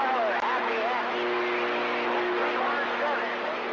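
CB radio receiver with its squelch open, giving a loud, steady hiss of static. Warbling, garbled voice-like sounds from a weak or off-frequency station ride on the noise, with steady low tones underneath.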